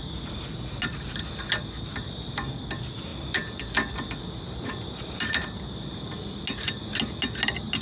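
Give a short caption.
Hand ratchet clicking in short, irregular runs while a 14 mm brake caliper bolt is turned, with a few sharper tool clicks. A faint steady high whine sits underneath.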